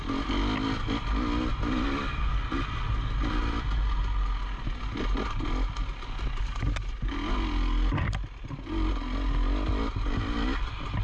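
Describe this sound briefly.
Dirt bike engine revving up and down repeatedly as it is ridden, with clatter and several sharp knocks.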